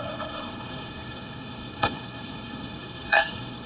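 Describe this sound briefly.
Three separate sharp knocks of hand logging tools against wood and metal.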